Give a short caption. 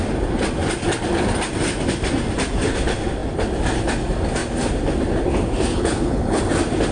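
Passenger train running at speed, heard from inside the carriage: a steady rumble with frequent clicks of the wheels over the rail joints.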